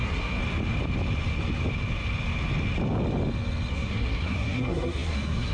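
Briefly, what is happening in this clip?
Babetta 210 moped's 50 cc two-stroke single-cylinder engine running at a steady pitch while riding, with wind rushing over the microphone.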